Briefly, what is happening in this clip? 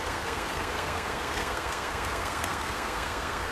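Steady, even hiss of water with a few faint scattered ticks and no distinct splashes.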